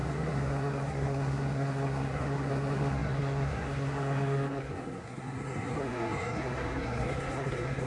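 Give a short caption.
Tractor diesel engine running steadily under load while pulling a reversible mouldboard plough, heard from the cab.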